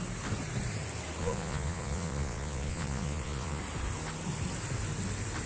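Fast-flowing mountain stream water rushing, a steady noise with a heavy low rumble.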